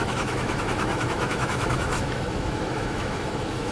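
Fine diamond needle file scraping back and forth along the mold line of a pewter miniature, quick even strokes, several a second. The strokes ease off after about two seconds.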